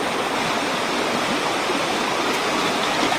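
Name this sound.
stream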